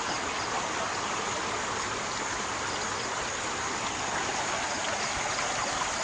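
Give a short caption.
Swollen floodwater of the Daduru Oya river rushing steadily past, an even rush of water.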